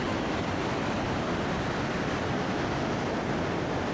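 Steady rushing of a glacial meltwater torrent and waterfall in the gorge below.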